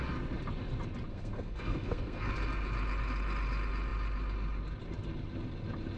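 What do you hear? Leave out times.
Chenglong 375 heavy truck heard from inside the cab while driving: a steady diesel engine drone with road noise.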